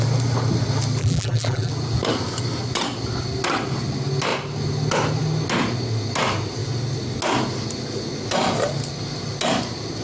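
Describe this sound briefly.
A metal casting mold for lead diving weights knocked repeatedly against a concrete floor to free the cast lead weight.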